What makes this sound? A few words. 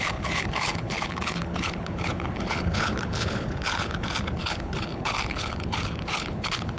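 crunching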